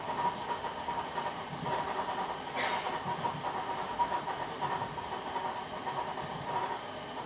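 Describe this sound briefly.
Suburban electric train running at speed, heard from inside the carriage: a steady running noise with a steady whine over it and the faint click of the wheels on the rails.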